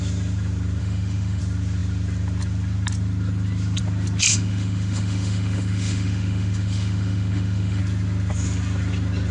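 A steady low motor hum running without change, with a few faint ticks and one sharp click about four and a half seconds in.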